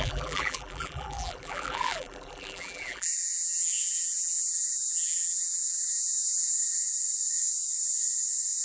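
Wild-animal soundscape of bird chirps and other short animal calls over a low rumble. About three seconds in it cuts off abruptly, and a steady, high-pitched insect drone takes over, with no low sounds beneath it.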